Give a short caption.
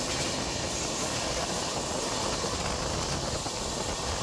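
Passenger train running along the track, heard from an open coach door: a steady rumble of wheels on rail with a few sharp clicks and clanks.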